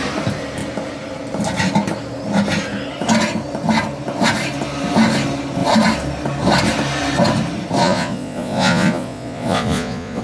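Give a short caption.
A kitchen knife chopping raw meat on a wooden cutting board: a long series of sharp knocks.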